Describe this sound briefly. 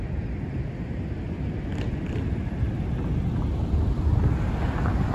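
Wind rumbling on the microphone, with a van driving past close by.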